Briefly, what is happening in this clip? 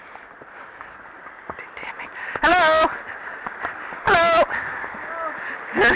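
A horse wading through a shallow stream ford, hooves splashing in the water, with the rush of the stream building as it crosses and fading as it climbs out. Several short, loud, wavering cries cut in over it.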